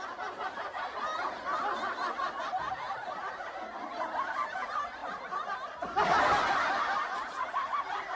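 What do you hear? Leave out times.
Canned laughter.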